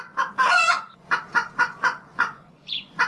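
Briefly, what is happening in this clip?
A chicken clucking: a string of short clucks.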